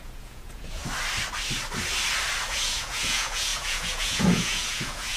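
Chalkboard eraser rubbing across a blackboard, wiping off chalk drawings with a steady scratchy hiss that begins about half a second in.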